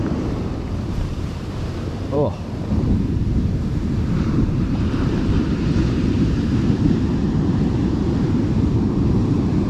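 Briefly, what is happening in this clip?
Wind buffeting the microphone, heavy and steady, over surf breaking and washing up on a sandy beach.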